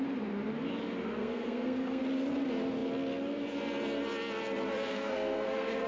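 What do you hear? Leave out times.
Several side-by-side UTVs racing on a dirt short course, their engines running hard together, the pitch rising and falling as they lift off and accelerate again through the turns.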